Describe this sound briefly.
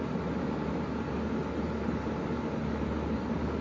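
Bard 2.5-ton wall-hung heat pump running steadily in heat mode: an even, deep mechanical hum with a steady tone above it.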